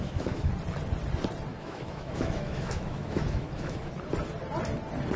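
Footsteps on a polished hard floor, shoes clicking at an unhurried walking pace, over a steady low background rumble.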